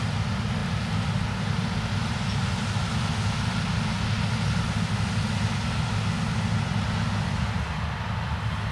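New Holland CX8070 combine harvester at work in rice, its engine and threshing machinery making a steady low drone with a constant hum, while it unloads grain through its auger into a tractor's trailer alongside.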